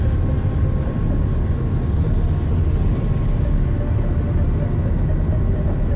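Thames Clipper river ferry under way at speed, heard from its open rear deck: a loud, steady rumble of the boat's engines and churning wake, with wind buffeting the microphone.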